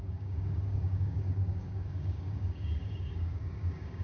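A steady low rumble, with a faint short high tone about three seconds in.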